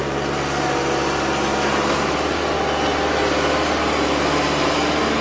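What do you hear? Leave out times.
A John Deere 110 excavator's diesel engine running steadily while its bucket tears and handles wooden demolition debris, the wood cracking and splintering.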